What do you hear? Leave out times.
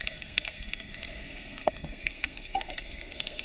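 Underwater sound picked up by a submerged camera: a steady hiss with frequent, irregular sharp clicks and crackles.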